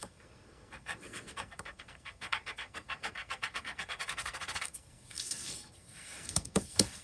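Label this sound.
jewelry scratch test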